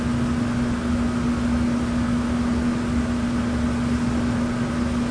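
Steady background hum and hiss with one constant low tone: room tone, with no distinct sounds from the brush on the skin.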